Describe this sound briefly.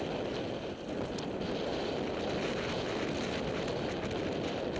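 Mountain bike rolling fast down a rough dirt trail: tyres crunching over dirt and rocks with constant rattling and clicking from the bike, under wind noise on the microphone.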